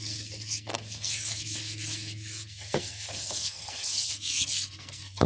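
A carbon fishing pole being drawn back through the angler's hands while a hooked fish is played: a continuous rubbing, hissing slide with a few knocks, the loudest near the end, over a low steady hum. It cuts off suddenly at the end.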